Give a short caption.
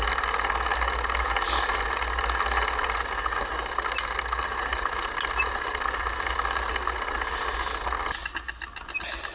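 Mountain bike riding over a dirt fire road: wind rumbling on the camera's microphone over tyre crunch and drivetrain noise.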